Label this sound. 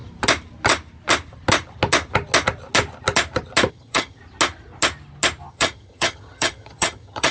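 knife chopping wood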